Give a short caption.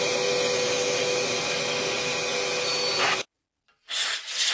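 Shop vacuum running steadily with a constant hum, sucking dust out of a band saw.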